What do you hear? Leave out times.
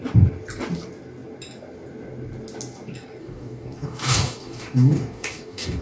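People eating fried chicken, shrimp and fries up close: quiet chewing and lip smacks, with a few brief crackly rustles.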